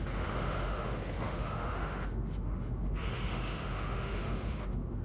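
Felt-tip marker drawing long strokes on sketchbook paper, a soft steady scratching that breaks off briefly twice, about two seconds in and about five seconds in, as the pen lifts.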